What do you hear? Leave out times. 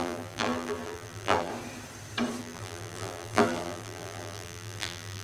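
Wooden spatula stirring diced capsicum, carrot and corn in a nonstick frying pan.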